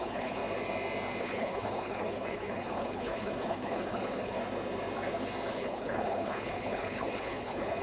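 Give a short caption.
Steady machine hum with a rushing noise, unchanging in level, with a few faint ticks.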